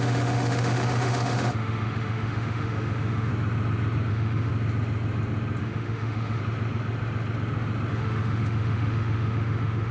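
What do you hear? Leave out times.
Hitachi diesel-electric locomotive engines idling with a steady low drone.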